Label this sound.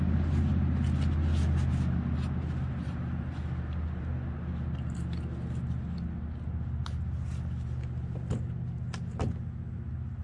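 vehicle engine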